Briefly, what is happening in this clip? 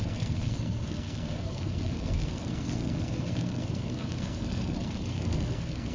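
Steady low rumble of a car's engine and tyres on a wet road, heard from inside the cabin while it creeps through traffic in the rain, with rain and the windscreen wiper on the glass.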